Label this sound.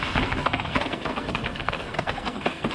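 wind noise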